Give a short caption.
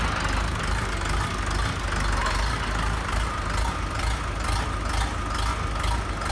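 Luzhong LZ504B 50 hp diesel tractor engine running with a pulsing beat as the tractor drives off.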